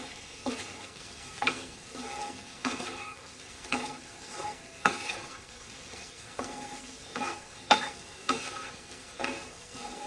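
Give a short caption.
Chicken and potato pieces frying in a spice paste in a non-stick pan, stirred with a spatula.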